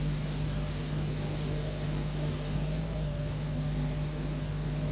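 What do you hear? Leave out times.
Steady hiss with a low electrical hum from a blank stretch of old videotape.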